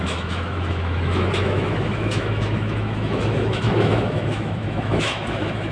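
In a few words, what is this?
tractor engine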